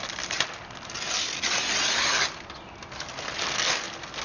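Glossy wrapping paper being ripped and crumpled by hand off a large present. There is a long, loud rip about a second in and a shorter one near the end, with crinkling in between.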